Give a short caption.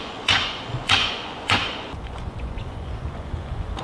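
Hammering on wood.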